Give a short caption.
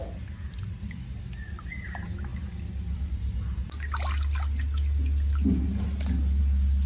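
Raw chicken pieces being washed by hand in a steel bowl of water: splashing, sloshing and handling clicks.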